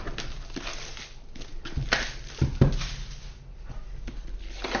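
Hands handling a sealed trading-card box, its plastic wrapping crinkling, with a few knocks as the box is turned and set on the table.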